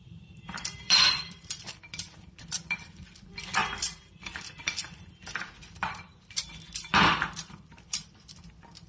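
Metal spoon clinking and scraping against a glass mixing bowl while stirring raw peanuts into a damp buckwheat-flour coating. Irregular knocks, the loudest a little after one second and about seven seconds in.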